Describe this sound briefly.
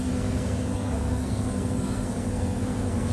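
Steady mechanical background hum, with a few brief scrapes and rustles as the engine's cylinder head cover is worked loose by hand.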